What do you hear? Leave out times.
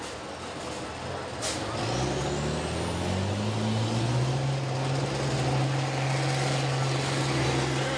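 Old school bus engines revving hard and running at high revs as the buses ram each other.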